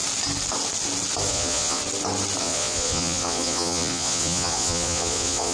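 Chopped shallots sizzling in hot oil in a metal kadai while a perforated metal ladle stirs them. The ladle scrapes and knocks against the pan at irregular strokes, about once a second, and each knock rings briefly.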